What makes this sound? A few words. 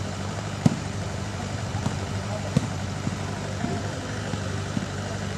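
volleyball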